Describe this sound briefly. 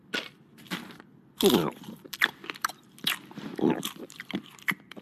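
Popcorn being chewed with the mouth open.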